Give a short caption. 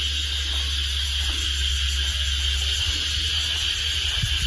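Cicadas droning in the trees.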